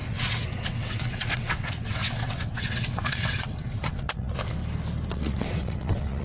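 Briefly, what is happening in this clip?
Handling of a plastic DVD case, disc and paper insert: scattered clicks, snaps and rustling.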